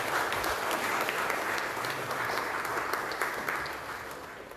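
Audience clapping in applause, a dense patter of many hands that dies away near the end.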